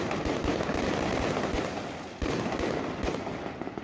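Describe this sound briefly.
Aerial fireworks display: a dense, unbroken barrage of bangs and crackles from bursting shells.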